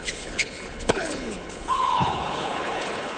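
Tennis ball strikes and bounces on a hard court: a few sharp knocks, the loudest a little over a second in. About two seconds in, crowd noise rises with a falling voice-like cry, a crowd reaction as the rally ends.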